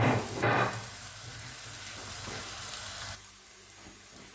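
Egg frittata frying in a nonstick pan, a steady sizzle, with two sharp knocks in the first second. The sizzle drops away about three and a half seconds in.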